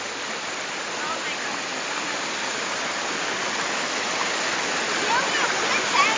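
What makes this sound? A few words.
stream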